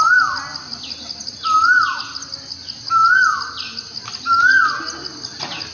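Forest birdsong: one bird repeats a short whistled call that rises and then slides down, four times about every second and a half, over a steady high trill and other birds' quick high chirps.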